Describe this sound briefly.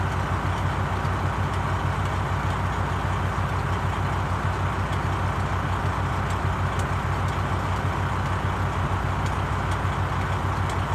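Large diesel engine idling steadily, an even low rumble that does not change.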